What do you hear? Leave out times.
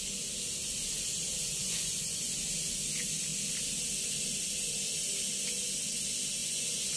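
Tabby kitten eating crackers.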